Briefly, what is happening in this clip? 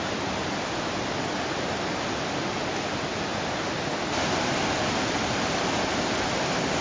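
Water rushing over small waterfalls and cascades, a loud, steady noise of falling and tumbling water.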